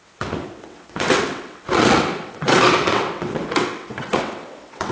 Recording of me walking down a very old wooden staircase and contiue walking through some other rooms with a stone floor and different room sices.